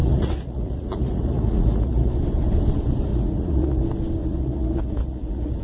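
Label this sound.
bus engine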